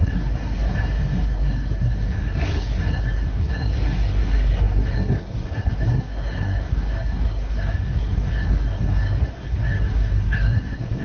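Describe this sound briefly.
Diesel locomotives of a CPKC freight train running slowly as they approach, a steady low engine rumble.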